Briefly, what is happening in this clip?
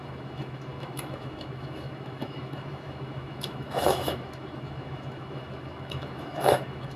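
Close-up eating sounds of a spoonful of chickpea curry.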